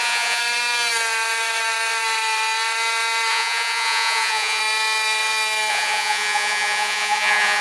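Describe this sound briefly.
Plunge router motor running at full speed as its bit cuts a channel along the seam between two clamped pieces of Corian solid-surface countertop.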